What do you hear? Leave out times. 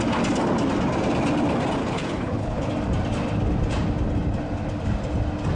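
Heritage diesel locomotive running past at low speed, its engine growing louder as it draws near and passes.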